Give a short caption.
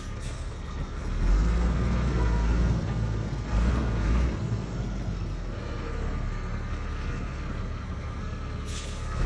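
Heavy diesel earthmoving machinery working: a deep engine running under load that grows louder in two stretches, with sharp knocks and short hisses now and then.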